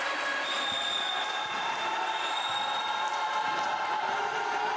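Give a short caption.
A basketball bouncing on an indoor court during live play.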